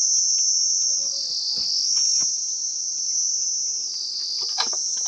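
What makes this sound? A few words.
insects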